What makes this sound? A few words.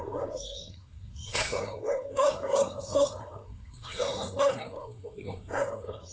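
dog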